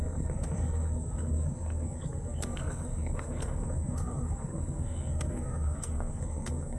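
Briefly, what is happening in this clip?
Mountain bike ridden over a rough, uneven dirt path, with wind rumbling on the microphone and the bike rattling and clicking over the bumps.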